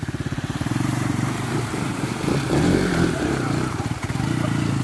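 Bajaj Pulsar NS200's single-cylinder engine throbbing under load as the motorcycle churns through deep mud, with the revs rising about halfway through and then easing back.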